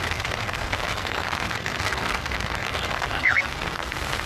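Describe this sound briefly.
Steady rain pattering, a dense even crackle of small drops.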